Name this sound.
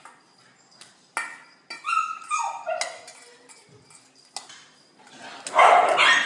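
dog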